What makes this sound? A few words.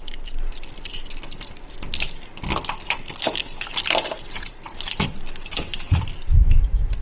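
keys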